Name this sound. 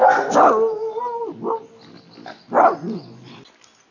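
dog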